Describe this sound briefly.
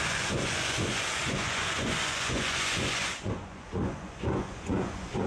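DR class 52 2-10-0 steam locomotive labouring to start a heavy train of over 1000 tonnes on a gradient.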